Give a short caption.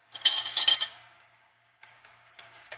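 Metal screw bands clinking and scraping against glass as they are set and twisted onto filled half-pint mason jars, in four separate bursts.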